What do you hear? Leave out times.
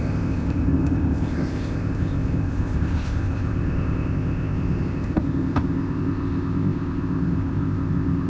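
Steady low mechanical hum and rumble.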